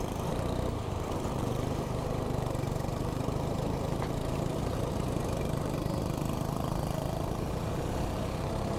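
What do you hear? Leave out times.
Go-kart engine running hard through a lap on a wet track, heard from the driver's seat. It is a steady, loud engine note with small rises and falls as the throttle changes.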